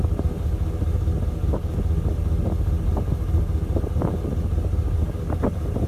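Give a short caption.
A 2012 van's engine running at a steady idle, heard first at the open engine bay.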